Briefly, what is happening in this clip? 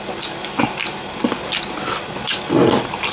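Close-up eating sounds.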